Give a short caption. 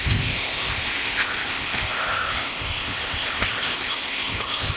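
Steady hiss of light rain falling on the foliage, with irregular low buffeting on the phone's microphone and a few faint bird chirps.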